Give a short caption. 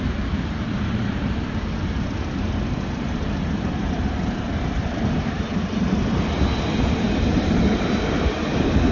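Electric articulated tram running past on street track.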